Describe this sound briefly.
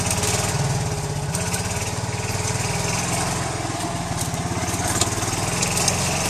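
Golf cart engine running steadily as the cart is driven slowly, with scattered clicks and rattles.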